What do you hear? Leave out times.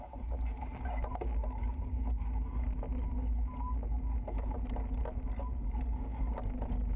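Loud, steady rumble of wind and road noise on a moving camera's microphone in the rain, with traffic running on the wet road alongside.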